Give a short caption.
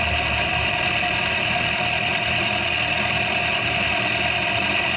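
Motorcycle engine running under way with wind rush.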